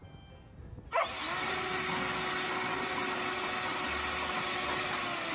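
Leaf blower running steadily, a loud rushing blast of air with a steady motor tone in it. It cuts in abruptly about a second in, after a quieter start. There is a brief sharp sound near the end.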